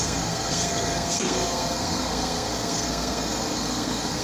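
Steady hum of running lab equipment, with one sharp click or knock about one and a half seconds in.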